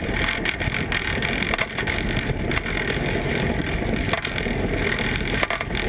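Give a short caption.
Iceboat sailing over lake ice: a loud, steady, rough rumble and rattle from the runners and hull on the ice, mixed with wind on the microphone.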